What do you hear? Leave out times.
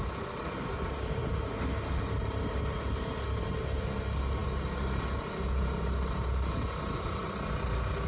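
Diesel engine of a tracked mini excavator running steadily: a low drone at an even level.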